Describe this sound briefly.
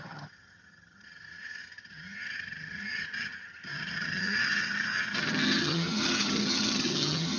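1991 Husqvarna WMX 125 two-stroke dirt bike engine revving up and down over and over as the bike spins and slides in snow.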